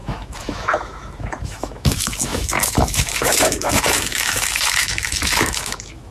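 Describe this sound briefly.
Crunching and crinkling close to the microphone, as of sweets being unwrapped and eaten.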